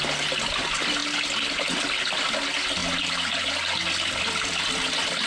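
Water pouring from a stone spout into a stone-lined tank, splashing steadily.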